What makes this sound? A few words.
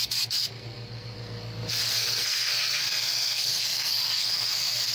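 car engine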